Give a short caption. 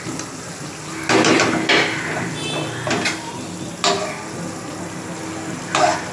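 A metal spoon clinking and scraping against a kadai as soft kalo jam balls are turned in oil, a handful of sharp clinks spread out.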